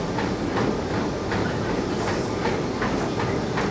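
Steady room noise with faint, regular ticks, about two or three a second.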